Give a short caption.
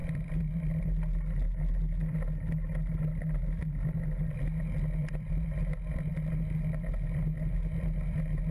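Mountain bike riding over bumpy grass, picked up by a GoPro Hero 2 clamped to the seat post: a loud, steady rumble of wind and frame vibration on the camera.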